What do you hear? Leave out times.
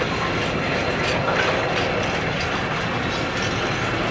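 Empty grain hopper wagons of a freight train rolling past, wheels clicking over the rail joints now and then, with a steady high-pitched squeal from the wheels over the rumble of the train.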